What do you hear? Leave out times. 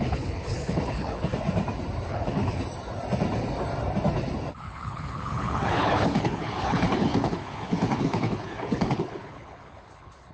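A train passing close by, with wheels clicking over the rails and some wheel squeal.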